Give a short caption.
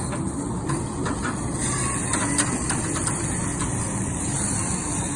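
Steady hiss of tundra swan breast cooking on a gas grill, with a few light clicks of metal tongs against the grill grate as the meat is turned.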